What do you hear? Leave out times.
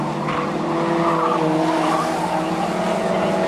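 A pack of old saloon stock cars racing around a loose-surfaced oval, several engines revving and easing off together as they lap. The tyres slide on the dusty surface.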